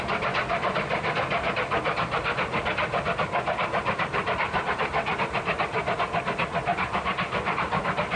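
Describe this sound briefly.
Steam locomotive working hard with a train.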